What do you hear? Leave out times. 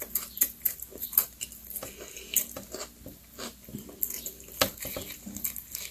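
Close-up chewing and biting of pizza crust: a run of short, irregular crunches and mouth smacks.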